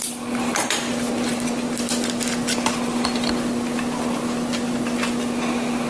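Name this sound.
hose fitting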